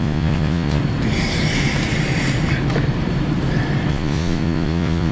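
Steady low background rumble, with a few faint clicks and a short scrape as the oil filter housing is worked loose between the hoses and AC line.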